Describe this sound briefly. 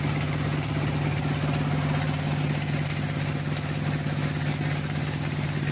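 Large band sawmill's machinery running with a steady low hum, unchanging throughout.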